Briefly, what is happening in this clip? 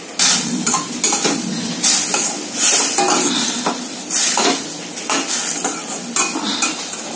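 Steel spatula scraping and stirring chopped pumpkin in a stainless steel kadai, over a steady sizzle of frying.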